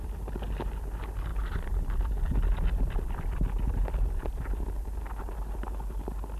Forest Garden, UK - fallen apricot
fallen fruit attracting wasps and flies
England, United Kingdom, 20 July